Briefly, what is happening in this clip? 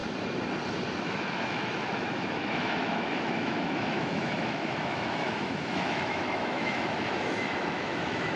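Boeing 767-300 freighter's twin jet engines at takeoff power during the takeoff roll.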